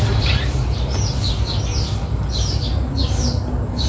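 Small birds chirping: repeated short, curved chirps, roughly two a second, over a steady low hum.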